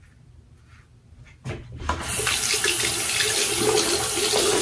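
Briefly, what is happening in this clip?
A few faint scraping strokes of a Karve Overlander safety razor on lathered stubble.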